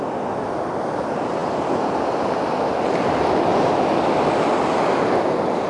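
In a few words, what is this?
ocean waves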